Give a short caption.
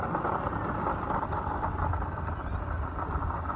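Brushless electric motor and propeller of an FMS Pitts 1400mm RC biplane running as it taxis.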